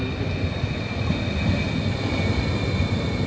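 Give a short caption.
Stadler FLIRT ETR 350 electric multiple unit pulling into the station and slowing, a steady rumble of wheels and motors with a high whine that falls in pitch as it brakes.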